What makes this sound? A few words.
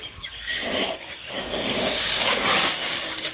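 grain rustling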